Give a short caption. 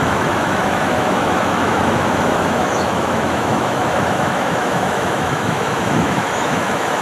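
Freight train hauled by an Sr1 electric locomotive approaching and passing a level crossing.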